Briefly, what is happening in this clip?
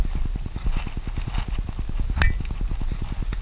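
Footsteps crunching on a dirt and gravel trail at a walking pace.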